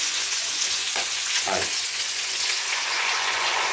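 Pork pieces and whole garlic heads frying in olive oil in a pan: a steady sizzle, with two small knocks a second or two in. Near the end a cup of water is poured into the hot pan and the sizzling thickens.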